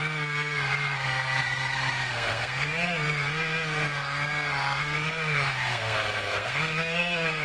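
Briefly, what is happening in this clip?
Stihl MS 881 Magnum chainsaw with a .404 chain, a new saw being broken in, cutting rounds off a big oak log at full throttle, its engine pitch dipping and recovering as the chain bites into the wood.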